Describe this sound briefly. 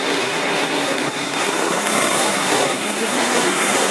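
A steady stream of motorcycles riding past one after another at parade pace, including a large touring bike, cruisers and sport bikes. Their engine notes overlap and rise and fall as each machine goes by.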